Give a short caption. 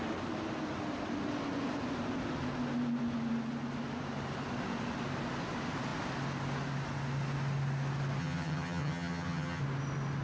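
MPM-10 rubber-tyred metro train arriving and braking into the station.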